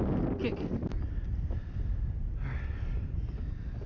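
Wind buffeting the microphone, a steady low rumble, with a sharp click about a second in.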